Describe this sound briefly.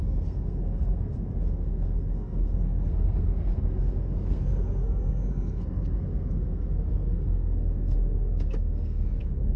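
Steady low engine and road rumble inside a Toyota Innova's cabin as it drives along in third gear.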